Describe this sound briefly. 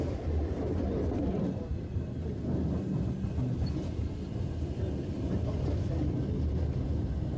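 Tram running along its track: a steady low rumble with a few short clicks from the wheels and running gear.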